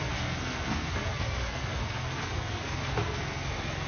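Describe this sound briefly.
A steady hiss like rain falling, with a low rumble underneath that swells and fades and a few faint knocks.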